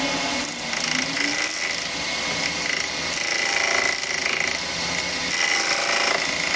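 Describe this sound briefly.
Metal lathe running, its cutting tool machining a flour-mill bearing cup held in a four-jaw chuck: a steady scraping hiss over the hum of the spinning chuck.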